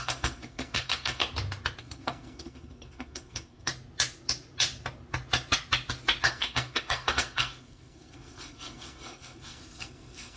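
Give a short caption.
Palms slapping aftershave splash onto the face and neck.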